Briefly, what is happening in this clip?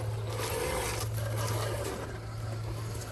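A 1/10-scale electric RC crawler working over a dirt slope: a steady low hum from its motor and gear transmission.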